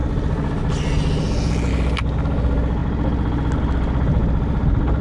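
A small boat's outboard motor running steadily at low speed, a low even hum, with two brief sharp clicks near the start and about halfway through.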